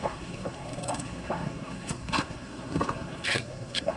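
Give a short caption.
Food-preparation handling sounds: a few sharp clicks and knocks, one a little longer than the rest, as calamansi are cut on a plastic cutting board and handled over a mesh strainer. Faint short calls sound in the background early on.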